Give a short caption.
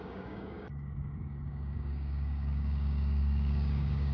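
Trucks driving past with their diesel engines running, each sounding its air horn.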